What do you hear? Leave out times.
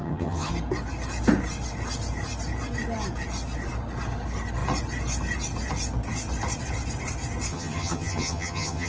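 Metal fork scraping and stirring a thick flour roux against the bottom and sides of a stainless pot, a continuous rapid rasping as the roux is kept moving so it browns without burning.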